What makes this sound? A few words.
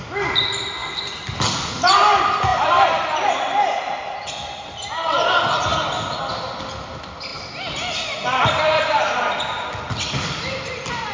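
volleyball game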